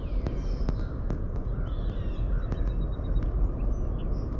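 Birds calling and chirping, short rising and falling notes and a brief rapid high trill, over a steady low rumble, with a few sharp clicks.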